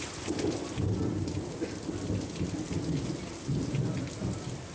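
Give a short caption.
Heavy rain pouring steadily, with water streaming off a roof edge.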